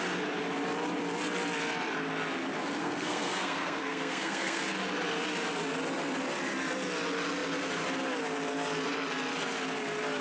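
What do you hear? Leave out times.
410 sprint cars' methanol-burning V8 engines racing on a dirt oval, their engine notes rising and falling together as they go through the turns and down the straights.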